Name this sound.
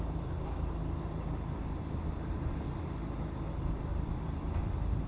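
wind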